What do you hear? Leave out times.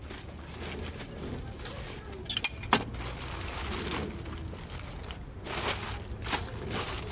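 Hand-held metal ice shaver scraped hard across a block of ice to make shaved ice for a raspado.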